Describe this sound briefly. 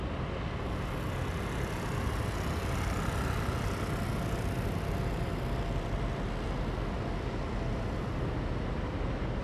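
Steady low rumble of a large container ship, the 400 m COSCO Shipping Aquarius, passing at close range.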